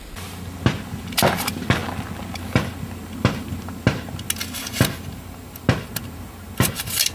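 Gunshots at a shooting range: a string of sharp reports, about one every half second to a second, several coming faster near the end, over a steady low hum.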